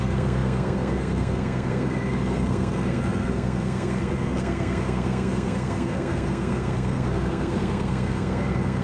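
Passenger launch's engine running steadily with a low drone, over the rushing of its churning wake.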